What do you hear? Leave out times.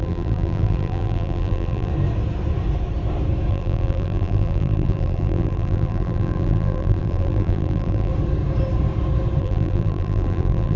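Dubai Metro train running between stations, heard from inside the car: a steady low rumble with a steady whine above it.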